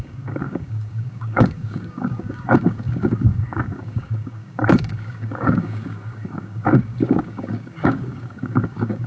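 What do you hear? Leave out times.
River water slapping against a floating boat's hull close to the microphone.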